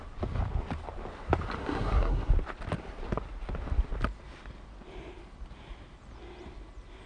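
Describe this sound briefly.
Ski-touring steps uphill on snow: skis sliding and crunching through snow at an uneven walking pace, with irregular sharp clicks from the gear and pole plants.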